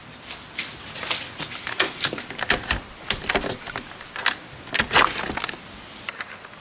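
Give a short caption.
A window being opened: a quick series of sharp clicks and rattles.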